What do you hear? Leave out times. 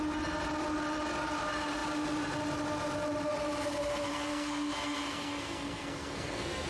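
CSX freight diesel locomotives sounding their horn.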